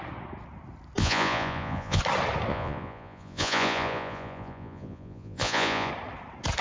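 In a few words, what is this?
pistol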